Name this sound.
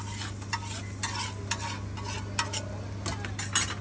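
spatula on griddle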